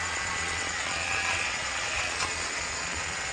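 Electric hair clippers running with a steady buzz as they cut a child's short hair.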